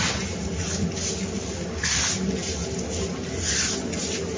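Fingers mixing a crumbly chili-powder masala on a banana leaf: irregular soft scrapes and rustles of the hand rubbing the spice mix against the leaf, with a stronger scrape about two seconds in.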